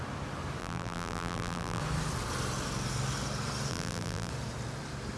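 Road traffic at a queued junction: car and van engines running, with a low engine rumble that swells about one and a half seconds in and eases off near the end.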